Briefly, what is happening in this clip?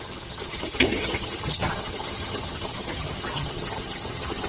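Oil sizzling around breaded pieces deep-frying in a stainless steel pan, with scattered sharp clicks of metal tongs.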